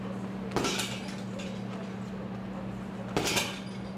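Two jabs with a boxing glove landing on a hanging heavy bag, about two and a half seconds apart, each a sharp slap, over a steady low hum.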